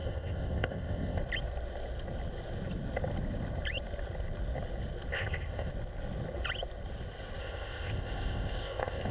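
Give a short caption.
Wind buffeting the microphone of a camera mounted on a bicycle's handlebars, over the steady rumble of the bike rolling along a snowy, slushy path, with scattered short high squeaks.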